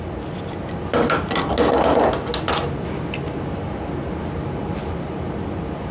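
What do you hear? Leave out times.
Light clinks and scrapes as a brass wheel marking gauge is handled and run across a small piece of wood.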